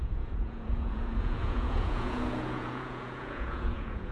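Fiat Abarth 500 Esseesse with a 1.4-litre turbocharged four-cylinder engine driving past. Its engine note and tyre noise swell as it passes about halfway through, then fade as it drives away.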